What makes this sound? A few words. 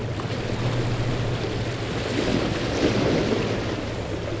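waves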